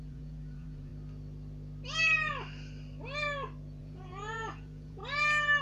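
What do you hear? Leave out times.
A young rescued kitten's claws scratching and rustling on a lace curtain as it climbs.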